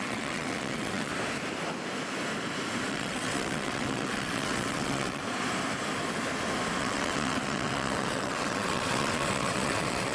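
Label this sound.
aircraft engine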